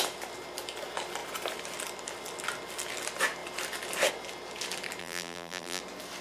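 Packaging being handled by hand: plastic wrap crinkling and a small cardboard box rustling, with a few sharper clicks and taps scattered through, over a steady low hum.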